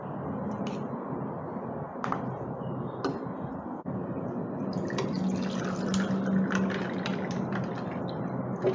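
Barley water poured from a glass jug into a glass over ice, splashing with small clinks from the ice. Before it, a few sharp clinks as lemon slices are dropped into the jug with metal tongs.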